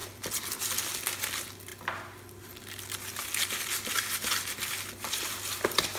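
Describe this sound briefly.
Napa cabbage leaves rustling and crinkling irregularly as hands rub salt between them, over a steady low hum.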